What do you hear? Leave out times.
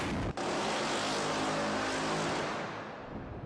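Phalanx CIWS 20 mm six-barrel Gatling gun firing long continuous bursts, so fast that the shots run together into one dense buzz.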